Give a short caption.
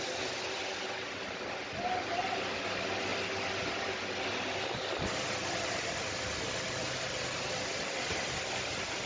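Steady mechanical running noise, a continuous hum and hiss.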